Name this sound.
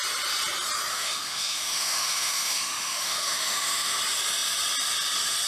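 torch flame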